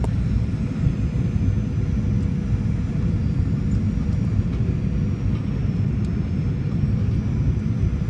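Steady cabin noise inside a Boeing 737 airliner on approach: a low, even rumble from the jet engines and airflow, with a faint steady hum above it.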